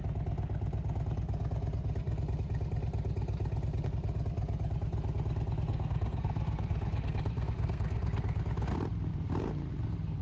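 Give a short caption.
2003 Harley-Davidson Electra Glide Ultra Classic's fuel-injected Twin Cam 88 V-twin idling steadily.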